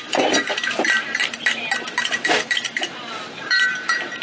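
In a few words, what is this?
spoon stirring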